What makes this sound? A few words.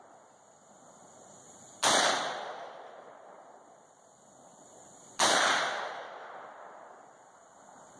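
rifle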